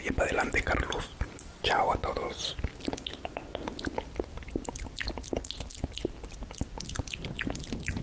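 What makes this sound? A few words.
chip eating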